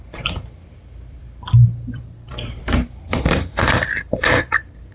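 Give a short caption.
A man's quiet breaths and mouth noises close to the microphone, in short scattered bursts.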